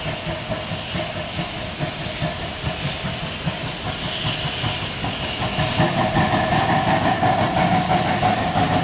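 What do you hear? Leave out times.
Steam-hauled train of a TKt48 tank locomotive and vintage coaches passing over a level crossing.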